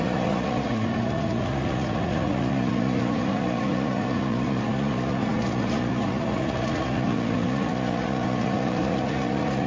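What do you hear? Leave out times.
Side-by-side UTV engine running under way on a sandy dirt trail.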